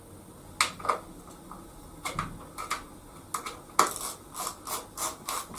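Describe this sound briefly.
Ratchet tool clicking as the screws of a sheet-metal panel are loosened.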